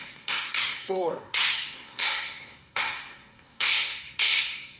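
Arnis fighting sticks clashing in a partner drill: about nine sharp clacks at uneven intervals, each echoing briefly in the hall. A short vocal sound comes about a second in.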